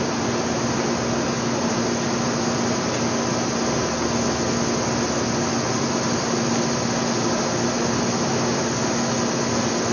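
Steady hiss of water spraying from an oscillating lawn sprinkler, with a steady low hum underneath.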